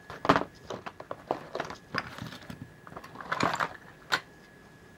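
Irregular clicks, knocks and rattles of hand tools and parts being handled inside the open metal casing of an inverter welding machine, loudest about half a second in and again near four seconds.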